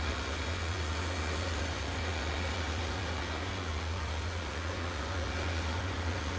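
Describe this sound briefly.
Bucket truck's engine running steadily at idle, a deep constant hum.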